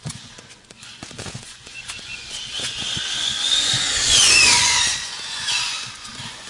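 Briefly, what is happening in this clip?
ARRMA Infraction RC truck's electric motor and drivetrain whining as it runs.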